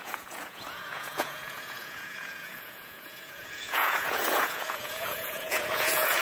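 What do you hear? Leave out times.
Traxxas Stampede VXL radio-control truck driving, its brushless electric motor whining faintly over tyre noise.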